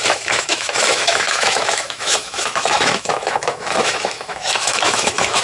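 Origami paper rustling and crinkling faintly as it is handled and folded, heard as a scatter of small crisp crackles as the pleats are pinched and creased by hand.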